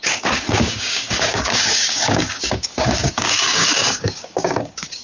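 Hands handling small cardboard gift boxes and packaging: a series of sharp taps and clacks with bursts of cardboard and paper rustling, and a longer scraping rustle about three and a half seconds in.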